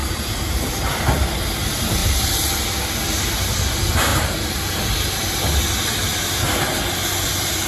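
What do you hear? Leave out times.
The 1941 Hitachi-built C11 207 tank steam locomotive hissing steam as it creeps onto the turntable, with occasional sharp knocks over the steady hiss.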